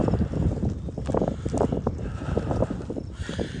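Footsteps crunching through dry, cut grass and stubble in an uneven run of short crunches.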